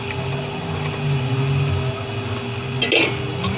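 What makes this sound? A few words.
hand tools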